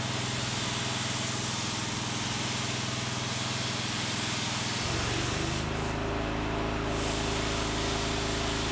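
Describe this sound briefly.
Air plasma cutter cutting thin steel plate, a steady hiss of air and arc over a steady machine hum.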